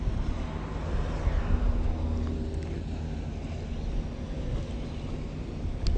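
Wind rumbling on the microphone, with a motor engine humming in the background, clearest one and a half to two and a half seconds in. A single sharp click near the end.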